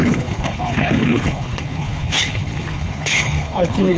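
Scattered distant voices of players and onlookers at a low level, with a single sharp click a little under two seconds in.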